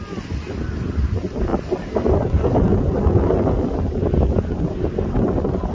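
Wind buffeting the microphone, a loud low rumble that builds toward the middle, with faint voices underneath.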